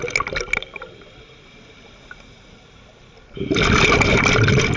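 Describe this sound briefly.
Scuba regulator exhaust bubbles, picked up by a camera mask on the diver's own face.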